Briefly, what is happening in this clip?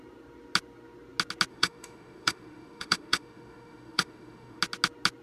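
Plastic control buttons on a computer monitor clicked over and over, often two or three presses in quick succession, as the on-screen menu's settings are stepped through. A steady faint hum runs underneath.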